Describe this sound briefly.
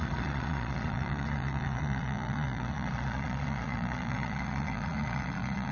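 Walk-behind snowblower's gasoline engine running steadily while it throws snow from its chute.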